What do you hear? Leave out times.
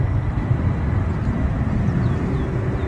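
Steady low rumble of jet airliner engines with a faint steady high whine. Short falling bird chirps repeat above it.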